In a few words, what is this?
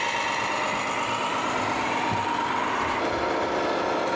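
horn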